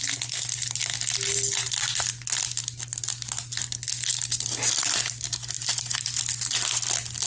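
Foil wrapper of a Donruss football trading-card pack being torn open and crinkled by hand, a dense run of irregular crackles, as the cards are pulled out of the pack.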